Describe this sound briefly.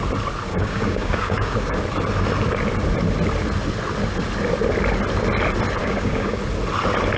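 Kayak paddle blades dipping and splashing in choppy water, with waves slapping against the hull in irregular splashes.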